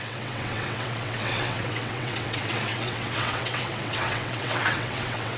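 Low steady hum and faint hiss of the kitchen, with a few light ticks and one sharp clank of kitchenware near the end.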